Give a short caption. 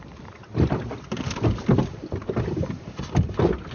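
Water slapping against the hull of a small boat as it rocks, with irregular thumps and wind buffeting the microphone.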